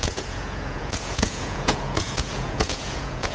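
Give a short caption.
Firecrackers going off one after another.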